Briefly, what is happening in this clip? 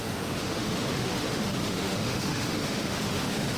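Steady rain falling onto the water of a swimming pool, an even hiss with no distinct drops standing out.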